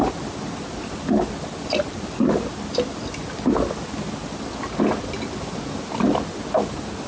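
A man gulping a drink from a mug, about nine faint swallows, roughly one a second.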